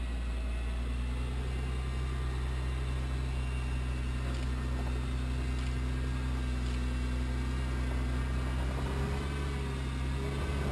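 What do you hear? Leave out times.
Jeep Wrangler JK engine running at low, steady revs as the Jeep crawls slowly over rocks.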